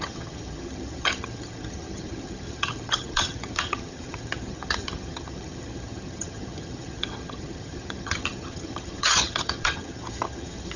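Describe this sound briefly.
Scattered light clicks and taps in a quiet small room, bunched into a few short clusters.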